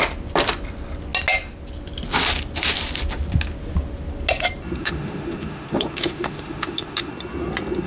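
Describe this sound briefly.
Baking paper and a plastic food glove crinkling and rustling as baked potato wedges are picked up off the tray, with irregular light clicks and scrapes.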